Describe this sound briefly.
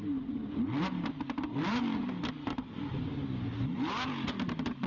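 Lamborghini Huracan's 5.2-litre V10 revved in a series of quick blips, the engine note rising and falling again and again, with sharp cracks near several of the rev peaks.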